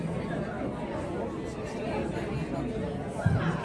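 Indistinct chatter of many diners' voices in a restaurant dining room, with a brief knock about three and a half seconds in.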